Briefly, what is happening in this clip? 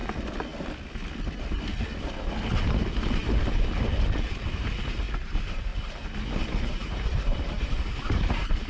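Vitus Mythique 29 VRX mountain bike riding down a rough singletrack trail: wind buffeting the microphone, tyres over dirt and roots, and the bike's chain and frame rattling with frequent knocks.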